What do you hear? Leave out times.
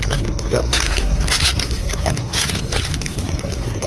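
A macaque handling a foil snack packet.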